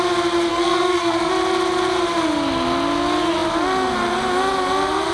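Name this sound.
quadcopter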